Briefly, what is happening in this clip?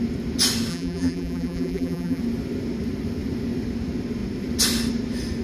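Steady low machine hum.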